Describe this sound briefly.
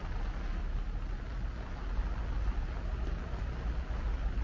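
Steady rain falling on wet pavement, an even hiss.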